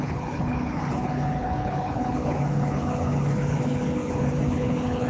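Air-cooled chillers running, their banks of large condenser fans giving a steady whir over a constant machine hum.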